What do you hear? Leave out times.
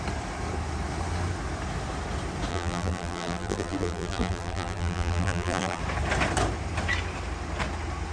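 Heavy diesel engines of dump trucks and a bulldozer running, their low note swelling and easing as the load changes.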